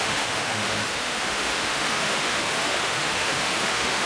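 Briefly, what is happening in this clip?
Loud, steady rushing hiss with no pitch or rhythm.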